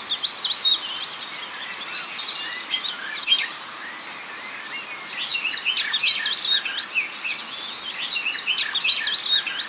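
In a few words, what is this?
songbird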